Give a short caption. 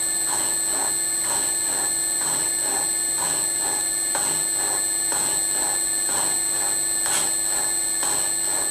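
Bridgeport mill's slotting head running, its ram stroking the cutter up and down in an even rhythm over a steady motor hum as it cuts a keyway in a steel coupler.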